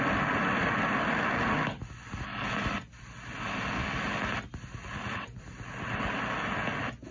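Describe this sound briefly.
Eton Field BT Grundig Edition radio's speaker hissing with AM medium-wave static while it is tuned up the band. The sound cuts out briefly about a dozen times, each time the set steps to a new frequency.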